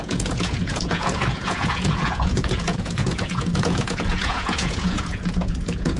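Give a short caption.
Steady wind and water noise on a small open boat.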